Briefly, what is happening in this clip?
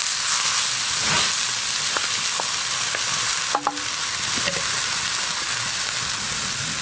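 Sliced mushrooms and onion frying in a pan over a wood fire.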